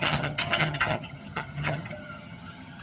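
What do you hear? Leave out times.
JCB 3DX backhoe loader digging a trench: its diesel engine runs steadily under load while the backhoe arm and bucket clank and rattle repeatedly as they scoop and swing soil.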